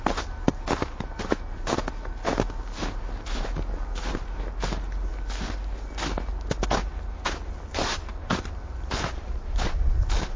sonopoetic path, Maribor, Slovenia - walking poem
snow, steps, spoken words, bells